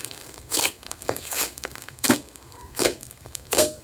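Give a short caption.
Hands squishing and kneading glossy slime.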